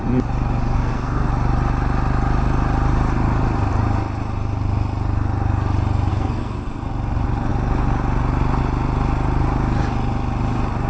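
Motorcycle engine running steadily while riding at road speed, with a steady low drone under road and wind noise. The sound drops out for a split second near the end.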